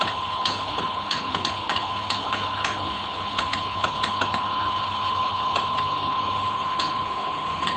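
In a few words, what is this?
push button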